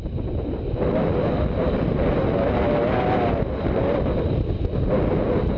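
Wind buffeting the microphone of a pole-mounted action camera during a paraglider flight: a loud, steady, fluctuating rumble with a faint wavering whistle above it.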